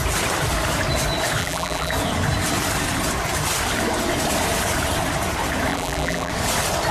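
Antique hand-turned stone grinder (rotary quern) grinding grain: the upper stone grates round on the lower with a steady gritty rasp, dotted with small clicks and crackles of grain being crushed.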